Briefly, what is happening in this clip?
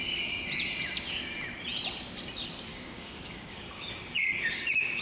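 Songbirds singing and chirping, several overlapping calls at once, with three bursts of rapid, louder notes.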